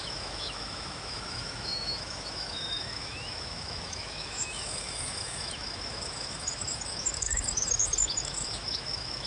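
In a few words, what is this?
insects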